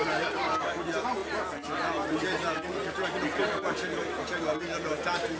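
Speech: a man talking steadily, with chatter of other voices behind him.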